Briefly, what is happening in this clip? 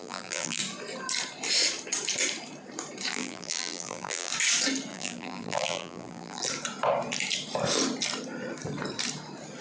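Close-up wet eating sounds: lip-smacking, chewing and sucking as two people gnaw saucy pork ribs by hand, with many short wet clicks.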